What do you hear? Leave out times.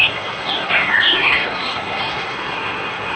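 Songbirds singing in bouts of quick chirping phrases over a steady hiss, with pauses between bouts.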